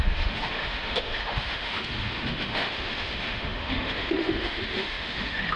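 Water sloshing and splashing as cavers wade and crawl chest-deep through a flooded cave passage under a low rock roof, over a steady rush of water with small splashes and knocks scattered through it.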